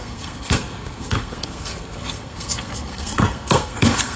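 Basketball being dribbled on a concrete driveway: a handful of sharp, unevenly spaced bounces, two early on and a quicker run of them in the second half.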